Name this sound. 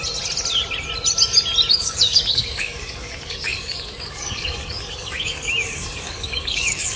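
songbirds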